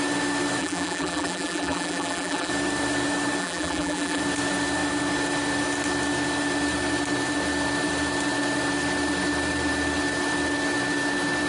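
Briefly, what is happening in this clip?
Argon-shielded TIG arc on 3/16" mild steel, with ER70S-2 filler rod being fed, hissing steadily throughout. Underneath runs the steady hum of a Miller Coolmate 1.3 torch cooler's pump and fan, with a few faint ticks.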